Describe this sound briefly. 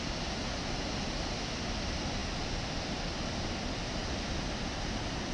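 Waterfall and rapids rushing: a steady, full roar of falling and churning water.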